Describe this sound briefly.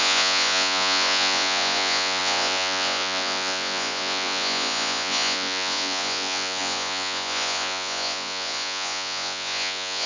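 HO scale model train running on metal track, heard from on board: a steady metallic rattle with many small clicks from the wheels on the rails.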